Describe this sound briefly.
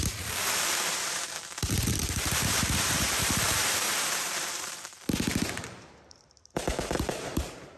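Consumer firework cake firing.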